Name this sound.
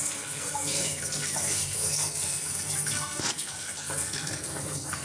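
water tap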